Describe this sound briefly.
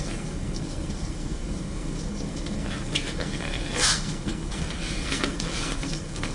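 A paper paint chip card drawn across wet acrylic paint on a canvas: faint, intermittent scraping.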